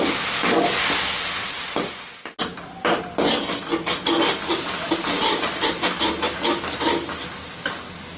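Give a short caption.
Garlic, ginger and green chilli paste sizzling loudly in hot oil with fried onions in a metal karahi.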